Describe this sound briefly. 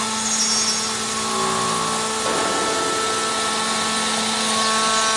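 Aluminum profile CNC drilling-milling machine at work: the spindle motor runs with a steady whine while the head travels along the bed.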